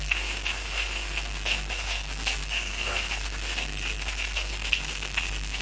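A litter of Dogue de Bordeaux puppies eating together, with irregular small wet clicks and smacks from lapping and chewing. One short falling squeak, about three seconds in.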